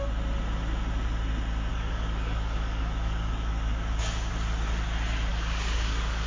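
Motor launch's engine running with a steady low drone. About four seconds in, a hissy rush of noise joins it.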